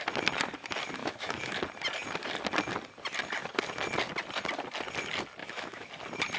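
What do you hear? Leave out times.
A beagle trotting along stone paving, heard from a camera strapped to the dog: a quick, uneven run of clicks and knocks from its steps and its jostling gear.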